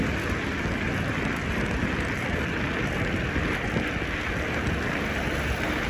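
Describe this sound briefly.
Steady rumble and hiss of a bicycle in motion, recorded from the bike itself.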